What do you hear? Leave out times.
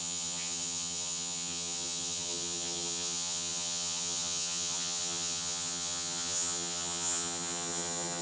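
Summer insect chorus: a steady high-pitched drone.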